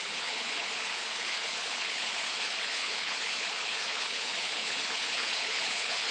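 O gauge model trains running on three-rail track: a steady rolling rumble and hiss from the wheels and motors.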